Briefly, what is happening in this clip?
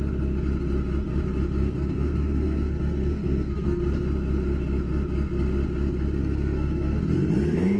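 Mitsubishi Eclipse four-cylinder engine idling.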